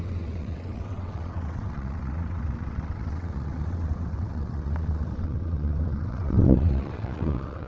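Diesel tractor engine running steadily with a low hum, with a louder rushing swell about six and a half seconds in.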